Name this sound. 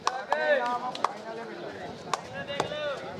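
hand claps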